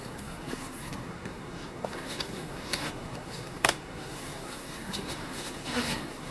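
A long cardboard shipping box being handled and shifted on a wooden countertop: light scrapes and rustles of cardboard, with a few sharp clicks and knocks about 3 and 4 seconds in and a short scrape about 6 seconds in.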